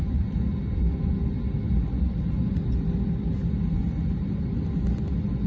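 Airbus A321-200 cabin noise while the aircraft rolls on the ground: a steady low rumble from the jet engines and the airframe, with faint steady engine tones above it.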